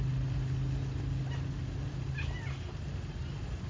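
Hungry domestic cat meowing a few times, short and faint, the clearest call about two and a half seconds in. A low engine hum fades out under it during the first two seconds.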